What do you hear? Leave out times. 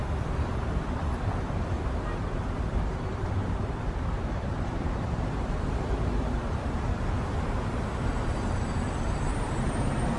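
Street ambience.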